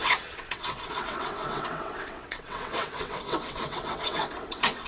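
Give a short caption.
Needle file rasping in short, quick strokes across the slotted top of a small metal brake bleed valve body clamped in a vice, knocking off burrs. The strokes come in runs with brief pauses.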